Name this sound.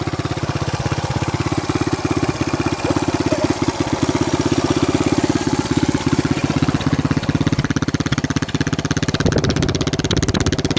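motorcycle engine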